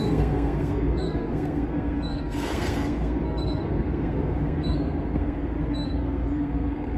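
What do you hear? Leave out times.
Mitsubishi MSZ-GE5618S-W room air conditioner running with a steady hum.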